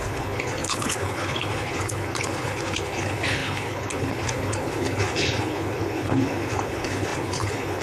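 A rat chewing and nibbling food, making faint, irregular crunching clicks with a few sharper clicks among them.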